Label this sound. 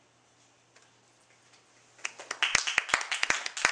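applause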